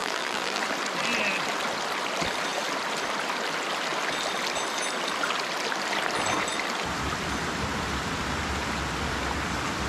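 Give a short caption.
Small mountain stream rushing over rocks and a low cascade, a steady water hiss.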